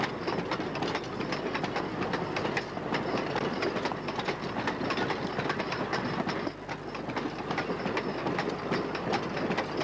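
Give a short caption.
Loaded coal hopper wagons rolling past at close range, their wheels clicking over the rail joints in a steady, fast clickety-clack over a continuous rumble and rattle.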